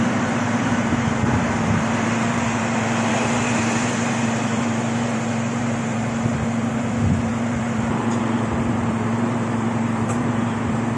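Steady low mechanical hum with an even hiss underneath, unchanging throughout, with a faint knock about a second in and another about seven seconds in.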